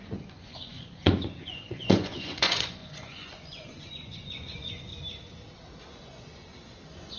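Three sharp knocks of objects set down and handled on a wooden workbench, followed by a bird chirping a quick run of short high calls.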